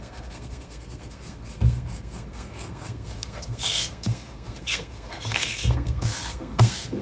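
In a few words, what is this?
pencil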